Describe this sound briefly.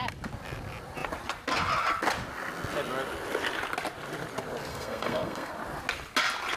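Skateboard wheels rolling over concrete, broken by several sharp clacks of boards hitting the ground.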